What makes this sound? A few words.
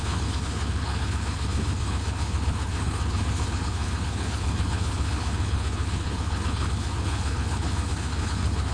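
diesel locomotive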